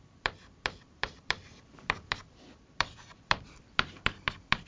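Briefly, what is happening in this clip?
Chalk writing on a blackboard.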